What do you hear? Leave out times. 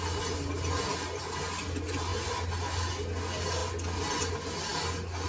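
Lathe running with a steady low hum while an abrasive or tool rubs and rasps against the turning steel shaft.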